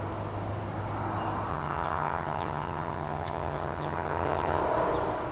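Tomato plant leaves and stems rustling as a tomato is picked by hand, with a few faint short bird chirps and a steady low hum that stops about four and a half seconds in.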